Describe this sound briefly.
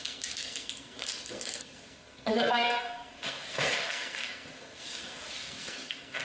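Plastic snack packaging crinkling and clicking as it is handled and opened.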